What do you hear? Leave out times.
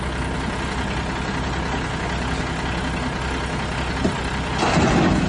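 Diesel engine of a 1996 Volvo WXLL garbage truck held at a steady raised speed while the Amrep side loader's hydraulic packer runs, with a few knocks.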